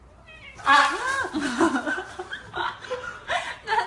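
A cat meowing: a string of loud calls that rise and fall in pitch, starting about a second in, while a bare foot presses down on it.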